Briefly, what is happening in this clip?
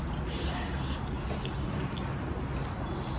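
Instant ramen noodles being eaten: a fork twirling them on a ceramic plate with a few light clicks.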